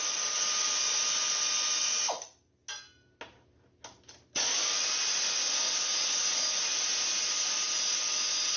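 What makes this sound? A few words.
air ratchet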